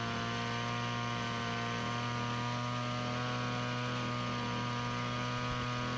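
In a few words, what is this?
sprayer engine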